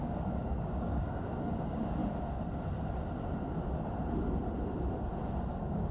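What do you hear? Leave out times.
Running noise of a JR Joban Line commuter train crossing a steel truss bridge at speed, heard from inside the carriage: a steady low rumble of wheels on rails with no distinct beat.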